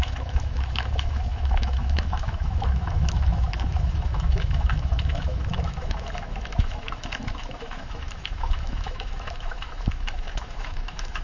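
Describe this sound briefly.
Muffled underwater sound heard through a GoPro's waterproof housing.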